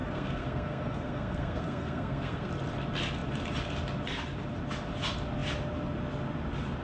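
A cocktail strained from a metal shaker into a martini glass over a steady mechanical hum in the room, with a few light clinks of metal and glass from about halfway through.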